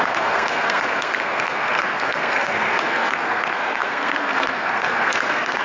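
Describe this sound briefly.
Audience applauding.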